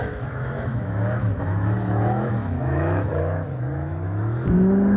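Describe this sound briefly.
Car V8 engines revving hard at a street burnout, the pitch climbing and falling again and again.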